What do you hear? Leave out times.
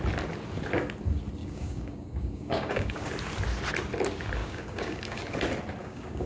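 Scattered small clicks, taps and rustles of hands handling a doll and fitting its small shoes, with a few sharper taps spread through.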